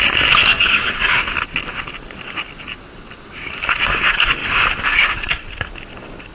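Handling noise from the camera: scraping and rubbing right on the microphone as the camera is turned about, with sharp clicks. It comes in two loud spells, the first starting suddenly, the second about halfway through.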